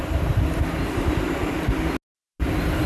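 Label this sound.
background noise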